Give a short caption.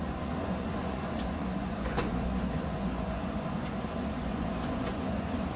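Steady machinery hum with several fixed tones. Over it come a few sharp clicks and knocks from a screwdriver and a plastic junction box being handled.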